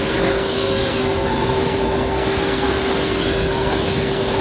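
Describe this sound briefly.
Cement-bag loading conveyor running steadily, a loud even machine noise with a constant hum, heard from inside the truck body it is loading.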